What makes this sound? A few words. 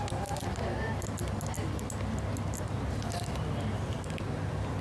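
handling noise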